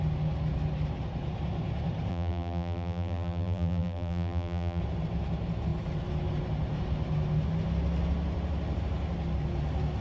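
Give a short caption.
Scania L94UB single-decker bus's diesel engine running as the bus drives along, heard from inside the passenger saloon.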